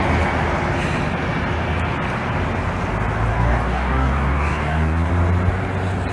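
Road traffic: a vehicle engine's low rumble, swelling about halfway through and easing off near the end.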